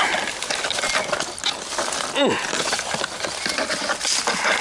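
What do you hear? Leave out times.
Rustling of shrub branches and scattered clicks and knocks of the camera being handled against a plastic panel box.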